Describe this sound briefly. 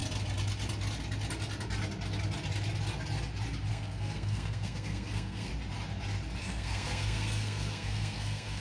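A Cadillac sedan's engine idling steadily with a deep, even exhaust note, heard close to the car in a concrete parking garage.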